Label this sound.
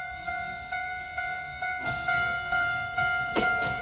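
level crossing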